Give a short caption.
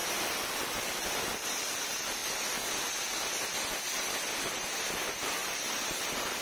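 CNC plasma cutter with a 200 A inverter power source cutting a circle out of metal plate.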